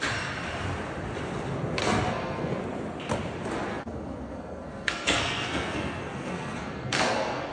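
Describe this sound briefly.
Skateboard wheels rolling and grinding on concrete and a ledge, with repeated sharp pops and clacks of the board striking the ledge and landing, echoing in a large hall.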